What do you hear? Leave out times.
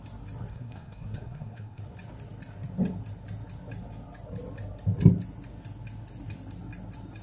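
Wind-up kitchen timer ticking steadily and faintly as it counts down a 20-minute cooking time.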